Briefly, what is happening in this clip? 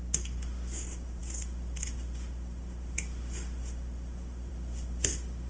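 A knife blade scoring and cutting into a wooden paint stick.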